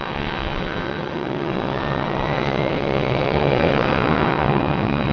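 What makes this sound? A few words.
jet engine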